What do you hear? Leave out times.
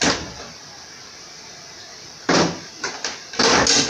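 Irregular plastic knocks and clunks as the rear plastic cabinet of a CRT television is worked loose and pulled off.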